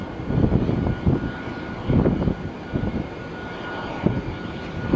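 Jet engines of a taxiing Airbus A320 running with a steady whine. Several irregular gusts of wind buffet the microphone and are the loudest thing heard.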